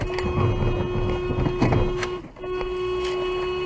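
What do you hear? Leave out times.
Car horn held in two long blasts.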